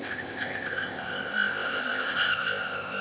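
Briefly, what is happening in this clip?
Yamaha sport bike engine revving up and down over and over during a stunt run.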